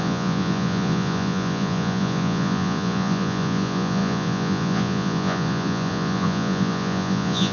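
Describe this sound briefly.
Steady low rumble of an E4 series Shinkansen train heard from inside the cabin as it rolls along a station platform, with a few faint clicks.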